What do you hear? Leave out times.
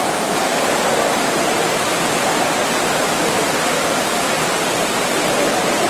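Steady rushing of a waterfall.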